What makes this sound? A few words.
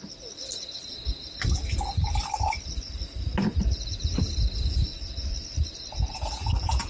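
pouring drink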